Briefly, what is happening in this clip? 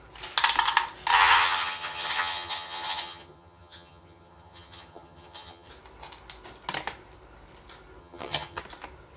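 Crinkling and rustling of a plastic cat-food bag as it is handled and opened, with many small clicks.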